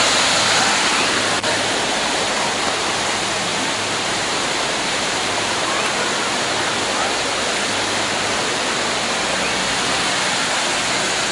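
La Mina Falls, a rainforest waterfall, plunging into its pool: a steady, even rush of falling water.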